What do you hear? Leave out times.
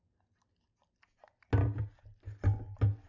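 A dog eating from a stainless steel bowl: wet chewing and licking, with the tongue and food clicking and the metal bowl clinking.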